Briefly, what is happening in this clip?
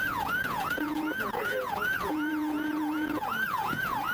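Police car siren in fast yelp mode.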